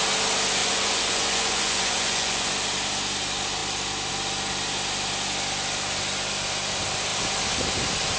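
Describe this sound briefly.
Risense double-arm touchless car wash machine spraying high-pressure water over a car: a steady hiss of spray with a steady machine hum underneath.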